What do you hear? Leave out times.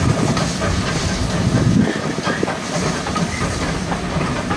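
Steam locomotive hauling a passenger train away.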